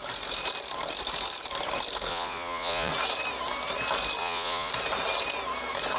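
Handheld electric mixer running steadily, its beaters creaming butter and sugar in a stainless steel bowl, with a thin wavering motor whine and scattered clicks of the beaters against the metal bowl.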